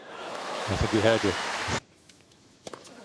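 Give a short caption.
Tennis points on a hard court: a series of sharp racket-on-ball strikes at irregular intervals with short player grunts between them.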